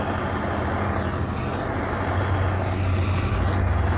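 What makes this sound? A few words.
torch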